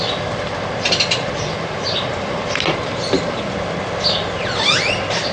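Birds chirping and whistling in short calls over a steady outdoor background hiss. There is one sharp click about two and a half seconds in.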